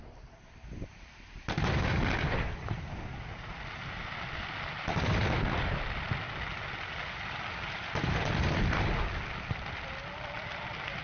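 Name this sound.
fireworks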